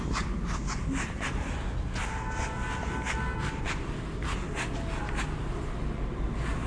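Whiteboard eraser wiping marker writing off a whiteboard: a run of short, irregular rubbing strokes, one to three a second.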